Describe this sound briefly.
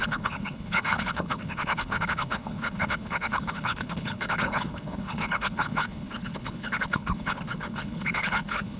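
Well-grown blue tit nestlings in a nest box, rustling and scratching about on the nest material in irregular bouts of raspy sound. A steady low hum runs underneath.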